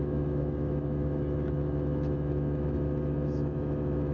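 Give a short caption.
Jet airliner cabin noise from an Airbus A320-family easyJet jet in flight: a steady, loud engine drone with a low roar and several steady humming tones, unchanging throughout.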